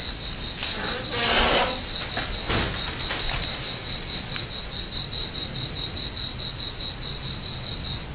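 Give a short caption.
Insects, most likely crickets, trilling in a fast, even pulse at a high pitch.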